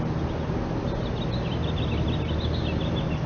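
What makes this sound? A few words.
songbird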